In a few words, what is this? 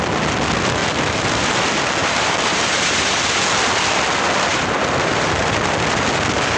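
wind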